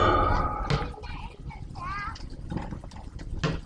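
A basketball striking hard twice, about a second in and again near the end, as boys shoot at an outdoor hoop, with children's shouts and short calls between.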